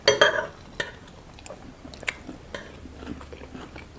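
Close-up eating sounds: chewing of jollof rice with beef and avocado, with spoon and fork clicking and scraping on ceramic plates in a few short sharp ticks. A brief louder sound comes just after the start.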